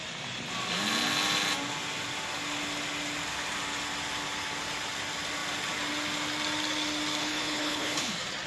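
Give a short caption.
Several Märklin model trains running on the layout: a steady rolling hiss from wheels on track.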